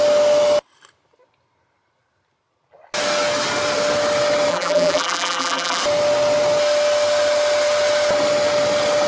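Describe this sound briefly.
Wet-and-dry vacuum cleaner switched on, its motor spinning up to a steady high whine with strong suction hiss as it sucks leaked water out of a boat's bilge.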